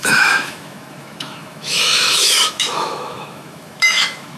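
A man blowing his nose into a tissue, a noisy blast about a second long, his nose running from very spicy curry. Near the end a spoon clinks twice against a plate.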